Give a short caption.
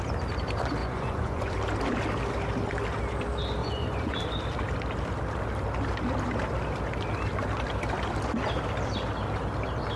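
Outdoor waterside ambience: a steady low rumble.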